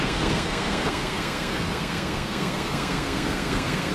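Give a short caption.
Peričnik waterfall plunging onto rocks: a steady, heavy rush of falling water, with low rumbling buffets.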